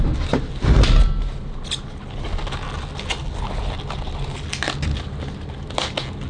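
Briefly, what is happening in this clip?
Crisp crunching and crackling of a raw whole cabbage as a kitchen knife cuts into it around the core on a wooden cutting board, with irregular snaps of the leaves and a few heavier thumps.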